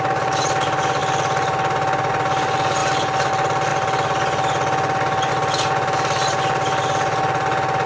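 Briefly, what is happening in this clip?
Steady mechanical whirr and fast rattle of a cine film projector running, with a constant hum-like tone throughout.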